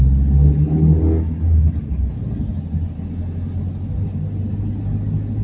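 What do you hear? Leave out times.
Car engine and road noise heard from inside the cabin while driving slowly.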